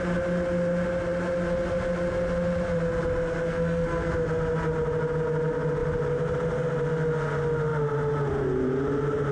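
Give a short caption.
FPV quadcopter's electric motors and propellers whining steadily, recorded by the onboard camera.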